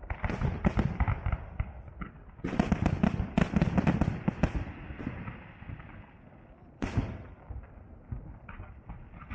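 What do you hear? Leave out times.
Fireworks salute: aerial shells bursting in rapid volleys of bangs and crackle.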